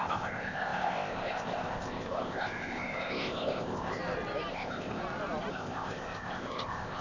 Osaka, Utsubohonmachi district, Utsobo park - Sunday picnic
city dwellers having a picnic, playing games, talking, barbecuing, cheerful atmosphere.